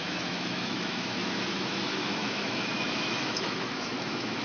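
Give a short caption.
Steady road and engine noise inside a moving car's cabin, with a few faint ticks.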